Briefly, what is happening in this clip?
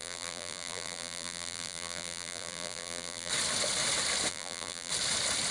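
Small waterfall splashing steadily into a shallow rock pool, an even rushing hiss of falling water.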